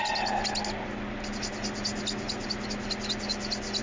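Felt-tip marker scribbling on a paper challenge card, colouring in the printed circles with quick back-and-forth strokes, several a second.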